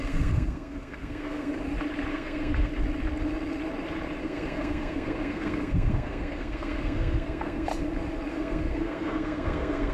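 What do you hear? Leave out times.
Mountain bike rolling down a dirt trail: tyres running over dirt and gravel, with wind buffeting the microphone.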